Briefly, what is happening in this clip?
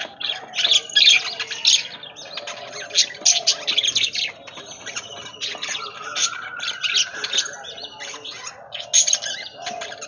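Birds chirping: many short, sharp chirps one after another, with a rising call now and then.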